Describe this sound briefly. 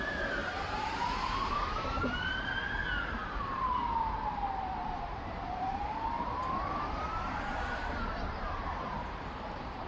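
An emergency vehicle's siren wailing, its pitch slowly rising and falling.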